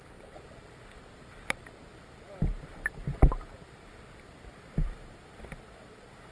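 Shallow river heard from just under the water: a faint steady hiss, broken by a few sharp clicks and muffled low thuds, the loudest about three seconds in.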